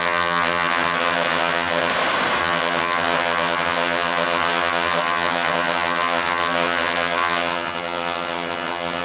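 Steady rushing noise of splashing water. About seven and a half seconds in it drops a little in level and loses some of its hiss.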